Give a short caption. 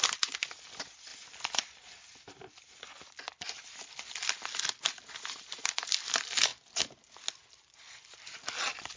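A yellow padded bubble mailer being torn open by hand: paper ripping and crinkling in irregular bursts.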